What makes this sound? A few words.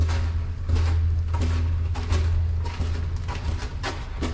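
footsteps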